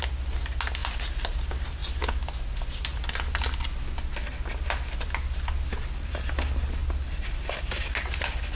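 Origami paper being folded and creased by hand: a scatter of short, irregular crinkles and crackles as the wing's raw edge is tucked behind itself and pushed inside, over a low steady hum.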